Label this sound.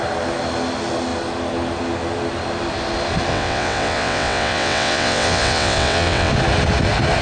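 turboprop aircraft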